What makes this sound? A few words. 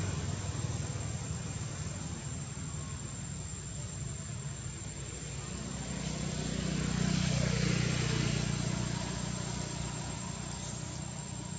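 vehicle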